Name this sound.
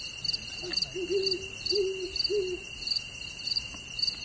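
frying food, crickets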